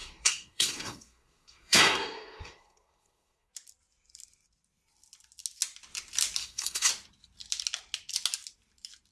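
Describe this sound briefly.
Hand tools working steel transformer scrap.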